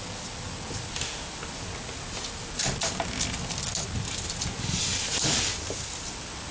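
Cats pawing and batting at a mesh window screen: a few sharp taps and scratches from about three seconds in, the loudest about five and a half seconds in.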